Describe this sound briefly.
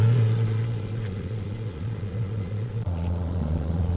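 Motorcycle engines passing one after another, revving up and down through the gears, their pitch climbing and falling as each bike goes by. The sound changes abruptly several times as one pass gives way to the next.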